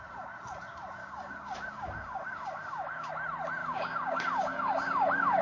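Emergency-vehicle siren in a fast yelp, its pitch sweeping up and down about three times a second and growing steadily louder.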